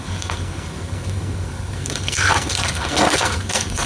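Plastic-covered pages of a ring-bound flip chart rustling and crinkling as a page is turned, with a few soft clicks first and the crinkling loudest in the second half.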